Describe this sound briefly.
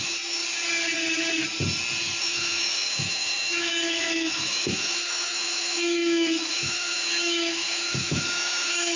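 Dremel rotary tool running at a steady speed with a continuous whine, its bit cutting small notches into a resin model part around a pin hole.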